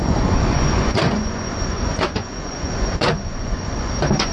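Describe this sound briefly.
Riding noise from a camera mounted low on a moving Gotway MCM4 electric unicycle: wind on the microphone and tyre rumble on asphalt.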